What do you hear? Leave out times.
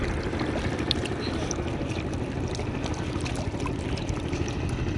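Shallow canal water rushing steadily past a net barrier, a continuous flowing and pouring sound with small splashes.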